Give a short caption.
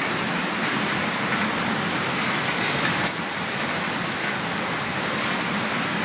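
Refrigerator recycling plant machinery running.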